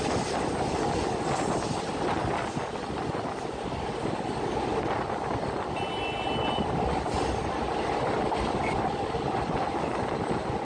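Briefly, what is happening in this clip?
Passenger train running, heard from aboard.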